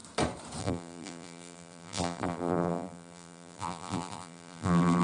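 A plastic spatula knocking and scraping against a perforated air fryer basket as two burger patties are flipped: sharp knocks about half a second and one and a half seconds in, then softer scrapes. Near the end a steady hum starts abruptly.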